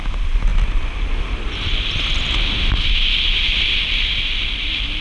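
Wind buffeting a camera microphone in paraglider flight: a low rumble under a steady hiss that grows stronger about two seconds in, with two short knocks, the louder one about three seconds in.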